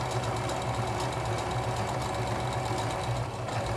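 Electric sewing machine running steadily, stitching around a fabric appliqué, with an even rapid stitching rhythm; it slows briefly about three and a half seconds in.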